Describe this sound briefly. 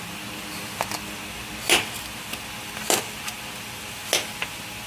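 Hands working moldable play sand with a knife and plastic molds.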